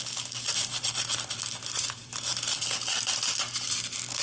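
Coarse granular top dressing rattling and scraping as it is poured and worked in around succulents in a container: an irregular gritty rustle with scattered small clicks, a few sharper ones near the end.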